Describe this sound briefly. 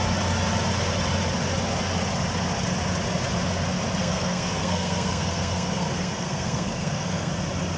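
Diesel engines running steadily.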